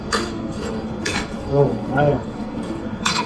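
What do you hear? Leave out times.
A metal spoon scraping and knocking against a nonstick pan as macaroni and ground beef are spooned out into a foil-lined casserole dish. The clinks and scrapes come at irregular intervals.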